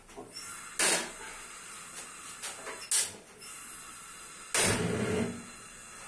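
Canon gas stove's spark igniter clicking three times as the burner knob is turned, the clicks about two seconds apart; after the third click comes a short rush as the gas burner catches and lights.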